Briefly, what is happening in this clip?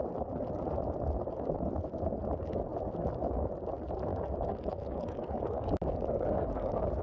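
Heavy rain falling on a moving car, mixed with the rush of tyres on the wet road and wind.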